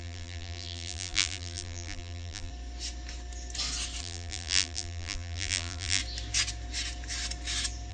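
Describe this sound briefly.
Hands handling and smoothing a piece of cold porcelain modelling clay, with scattered small clicks and soft rubbing over a steady low hum.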